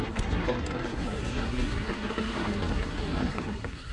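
Mountain bike rolling down a bumpy dirt trail: tyres running over rough ground and the bike rattling. It comes through as a steady low rumble with a few clicks near the start.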